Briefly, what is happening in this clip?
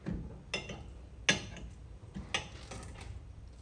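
Metal knife and fork clinking and scraping against a ceramic dinner plate while cutting crisp roast potatoes.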